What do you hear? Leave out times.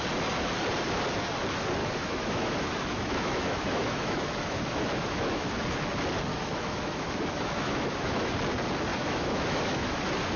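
Honda CG125's single-cylinder engine running under a heavy rush of wind and road noise on the move.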